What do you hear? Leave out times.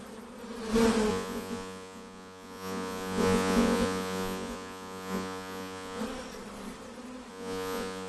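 A honeybee swarm buzzing around a hive box as it is hived.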